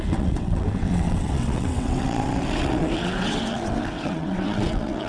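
Drag-race cars launching off the line and accelerating hard down the strip. The engine pitch climbs, drops back at each gear change, then climbs again.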